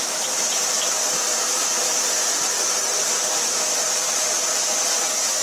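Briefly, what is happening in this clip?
Handheld hair dryer blowing steadily.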